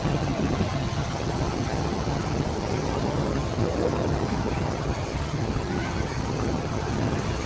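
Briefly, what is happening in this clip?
Surf breaking and washing up a sandy shore: a steady wash of noise, with wind rumbling on the microphone.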